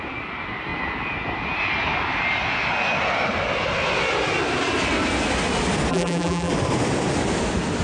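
Boeing 787-9 with Rolls-Royce Trent 1000 engines on final approach, flying low overhead. The engine noise builds to a peak about six and a half seconds in, and an engine whine slides steadily down in pitch as the jet passes.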